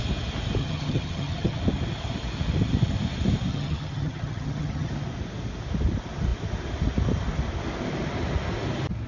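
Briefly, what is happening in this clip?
Car driving off and passing street traffic, a steady outdoor traffic sound with wind buffeting the microphone in irregular low thumps.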